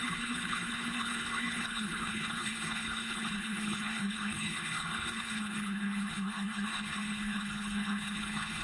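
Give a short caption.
Formula SAE race car's engine heard from its own roll bar, running hard and steady at speed.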